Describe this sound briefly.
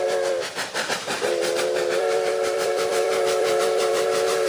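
Steam locomotive's multi-chime whistle sounding two long blasts, one short and one long: the grade-crossing signal. It sounds over the exhaust of two steam locomotives working hard up a steep grade. After the whistle stops, a steady rush of steam and running gear continues, with a regular beat as the train rolls past.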